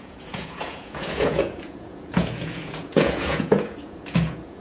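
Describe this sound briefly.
Hands handling and unpacking packaging on a table: irregular rustling, crinkling and light knocks.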